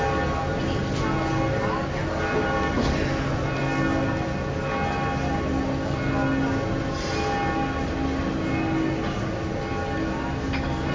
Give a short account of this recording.
recorded at the market with church bells, in the framework of the EBU sound workshop